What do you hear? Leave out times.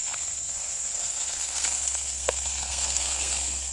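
Insects chirring steadily at one high pitch.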